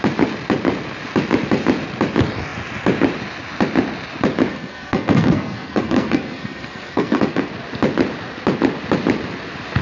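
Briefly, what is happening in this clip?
Fireworks display: a few single bangs.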